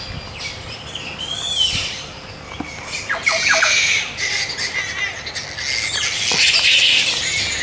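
A roosting colony of flying foxes (fruit bats) screeching with harsh, overlapping calls. The calls swell louder about halfway through and again near the end.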